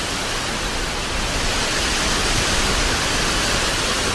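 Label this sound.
noise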